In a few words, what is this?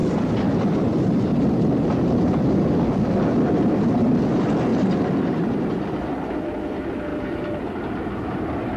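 steam locomotive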